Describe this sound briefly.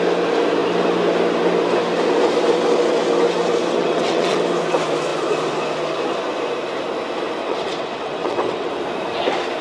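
A train rolling slowly, its locomotive engine running and its wheels clicking over rail joints.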